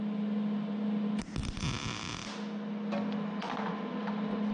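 MIG welder laying a tack weld on a turbo's wastegate arm and rod: a harsh crackling hiss of the arc lasting about a second, starting about one and a half seconds in, over a steady hum. A few short clicks follow.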